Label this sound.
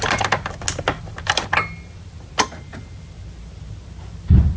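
starter motor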